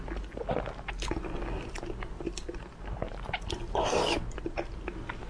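A person chewing a full mouthful of noodles and boiled egg close to the microphone, with steady wet smacks and clicks of the mouth. One brief, louder breathy burst comes about three and a half seconds in.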